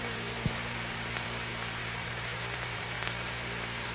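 Steady hiss and mains hum of an old film soundtrack, with one faint click just under a second in.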